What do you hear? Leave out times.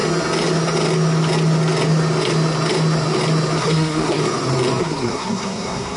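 Electric stand mixer running steadily at speed, whipping egg whites for a sponge cake.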